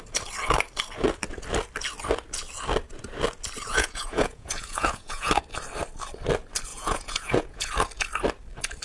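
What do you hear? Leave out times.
A person biting and chewing hard white ice, a steady dense run of sharp crunching cracks as the ice breaks between the teeth.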